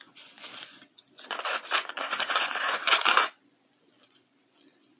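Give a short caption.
Handling noise of a silver charm bangle and its gift-box packaging.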